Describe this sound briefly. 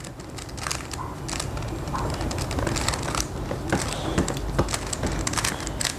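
A magnetic Rubik's cube being turned quickly by hand.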